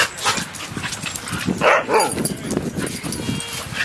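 Dogs barking in play: a few short, sharp barks a second or two apart.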